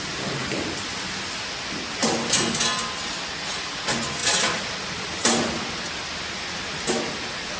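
Stainless-steel sheet-metal panel being handled and fitted against a bucket elevator's steel frame: a handful of sharp metallic clanks and knocks, some with a brief ring, in two clusters about two and a half and four and a half seconds in, then single knocks later. A steady hiss runs underneath.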